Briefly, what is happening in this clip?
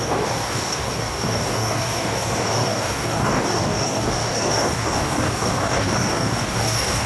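C-130 Hercules turboprop engines running while the aircraft taxi: a steady drone with a high turbine whine over a low propeller hum.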